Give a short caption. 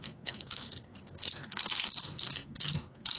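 Typing on a computer keyboard: an irregular run of clicking keystrokes, some in quick flurries, heard over the video-call audio.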